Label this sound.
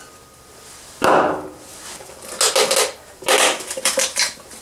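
froe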